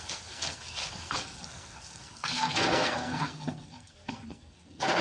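A metal ladle clinking and scraping against an iron kadhai as puris are turned and pushed through hot frying oil. There are a few light clicks, then a louder scrape about halfway through and another near the end.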